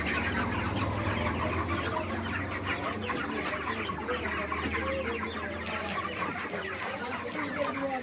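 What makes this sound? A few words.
chickens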